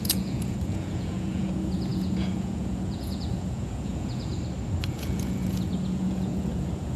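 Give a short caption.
Knife blade scraping and shaving a fatwood stick into kindling.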